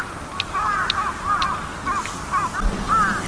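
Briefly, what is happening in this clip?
A flock of birds calling, many short rising-and-falling calls overlapping one another throughout.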